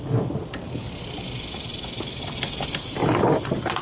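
A high, steady insect buzz swells in about a second in and holds, with a few light clicks and a short rustle as chainsaw parts are handled.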